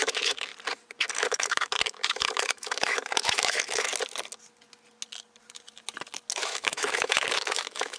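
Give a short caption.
Skincare jars and pots clicking and knocking against each other as they are set down and slid into rows in a drawer, with rattling from plastic organiser bins.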